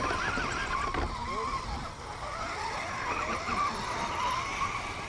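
Electric motor and gear whine of a 1/10-scale RC rock crawler driving over a dirt trail, the pitch wavering up and down with the throttle over a rough rumble from the tyres and chassis.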